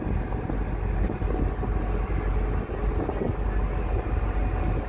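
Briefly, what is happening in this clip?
A ferry's engines running under way, a steady low drone heard inside the wheelhouse.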